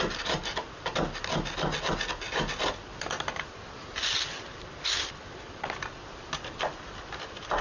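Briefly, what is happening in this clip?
Irregular scraping and scratching strokes of a thin hand tool on a concrete floor, with a gloved hand rubbing and sweeping grit and dust off the floor.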